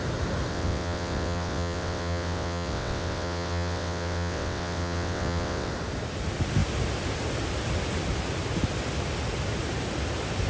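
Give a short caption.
Rock-ledge waterfall in flood after heavy rain: a steady, loud rush of muddy floodwater pouring down the cascade.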